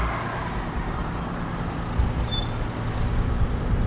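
Steady background noise, a low rumble with an even hiss over it, with a faint brief high squeal a little past two seconds in.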